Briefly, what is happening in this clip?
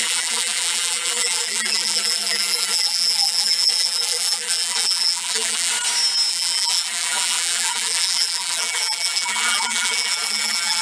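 A few light clicks of a pen marking PVC pipe.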